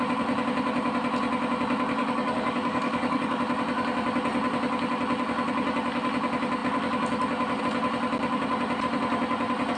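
A motor or engine running steadily with an even droning hum and a fast, regular flutter.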